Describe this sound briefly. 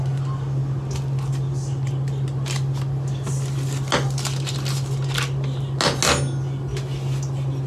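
Scattered light clicks and taps of a fork and dishes on the counter.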